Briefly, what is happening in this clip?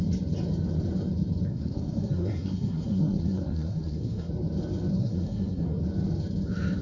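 A steady low rumbling hum.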